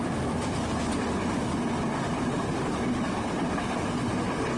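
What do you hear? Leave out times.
Train running steadily at speed, heard from inside a carriage: a loud, even rumble and rattle of the wheels on the track, with a steady low hum underneath.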